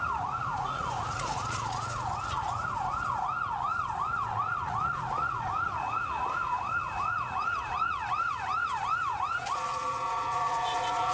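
Emergency vehicle siren wailing in fast rising sweeps, a little over two a second, over low street rumble. Near the end the sweeping stops and a steady held chord of several tones takes over.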